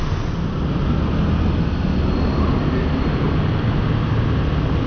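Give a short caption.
Motorbike engine running steadily while riding through city street traffic, with the noise of surrounding cars and scooters.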